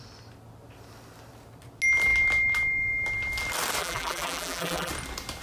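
A single sharp ding from a text-message alert about two seconds in, ringing on as one clear tone that fades slowly. Then, from a little before four seconds, a foil potato-chip bag crinkles and rustles loudly as it is handled.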